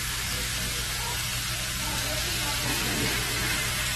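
Trout and red snapper fillets frying in a nonstick skillet: a faint, steady sizzle.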